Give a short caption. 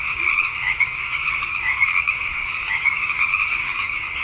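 A dense chorus of Pacific tree frogs (Pacific chorus frogs), many calling at once. Their short, overlapping calls merge into a steady, continuous din.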